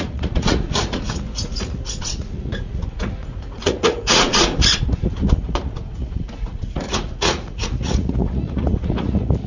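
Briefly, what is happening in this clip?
Cordless impact driver hammering in short bursts as it drives the Allen-key set bolts that pinch a snow-stop clamp block onto a steel roof's standing seam.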